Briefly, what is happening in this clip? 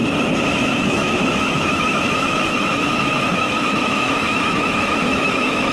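Electric passenger train running on the track with a steady rumble.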